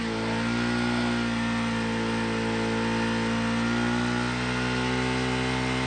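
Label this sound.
motorcycle engine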